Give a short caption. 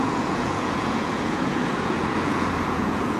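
Zillertalbahn diesel railcar running as it pulls away down the narrow-gauge track, its engine and wheel noise swelling and easing, with a couple of sharp clicks.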